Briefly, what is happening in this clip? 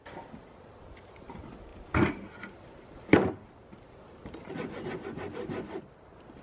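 Knife chopping vegetables on a cutting board.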